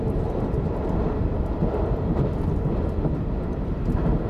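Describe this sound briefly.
JR 381 series limited express train running at speed through a tunnel, heard from inside the front car: a steady, even noise of wheels on rail and running gear.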